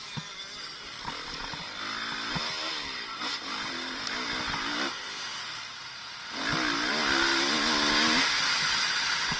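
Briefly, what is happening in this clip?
Motocross bike engine heard from the bike itself, revving up and falling back again and again as it goes through the gears around the dirt track.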